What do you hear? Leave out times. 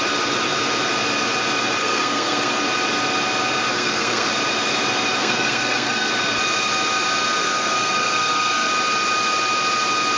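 MAN truck running on a roller test stand: a loud, steady mechanical rush with whining tones.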